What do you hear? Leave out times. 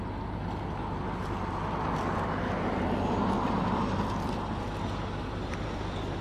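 A KTM tram running round a curved turning loop, its wheels rumbling and clattering on the rails.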